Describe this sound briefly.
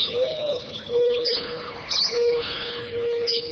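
Birds chirping and calling, many short sharp chirps over a held lower whistling note.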